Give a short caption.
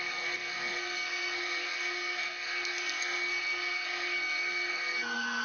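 TIG welder arc running steadily while welding beads on steel: an electrical hum of several steady high tones. The tone shifts abruptly to a different pitch a few times.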